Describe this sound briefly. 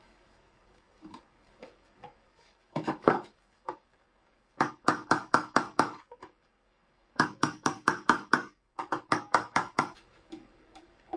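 Small parts and a screwdriver clicking and tapping against a kitchen scale's housing as it is reassembled.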